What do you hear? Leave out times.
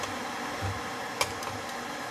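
Steady hum of a running electric appliance motor.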